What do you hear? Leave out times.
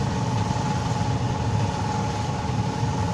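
Steady motor hum with a constant mid-pitched whine and an even hiss underneath, unchanging throughout, while chili sauce cooks in oil in a pan on a gas stove.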